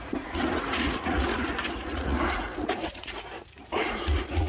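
Wet scrubbing and rubbing through soapy foam around a van's brake disc, wheel hub and wheel arch, with a sharp knock about half a second in. Low rumbling bumps come now and then.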